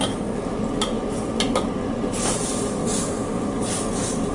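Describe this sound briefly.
Pad thai noodles frying with a steady sizzle in a steel wok while a steel ladle stirs and scrapes them.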